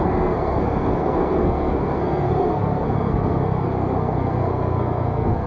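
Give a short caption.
Motor scooter being ridden along a city street.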